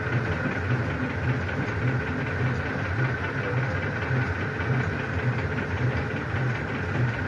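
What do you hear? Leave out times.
Metal lathe running steadily with a shock absorber body turning in its chuck as it is machined open: a constant machine drone with a steady high whine over a rhythmic low beat from the drive.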